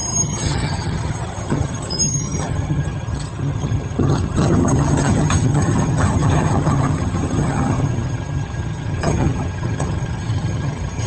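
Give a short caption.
CNG-powered McNeilus rear-loader garbage truck at work.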